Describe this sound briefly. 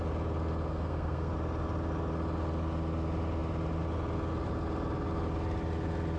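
Steady drone of a light aircraft's engine and propeller in level flight, heard inside the cabin with the rush of air over the airframe.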